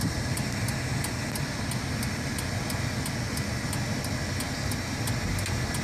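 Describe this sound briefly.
Steady low engine and tyre rumble heard inside a moving car's cabin.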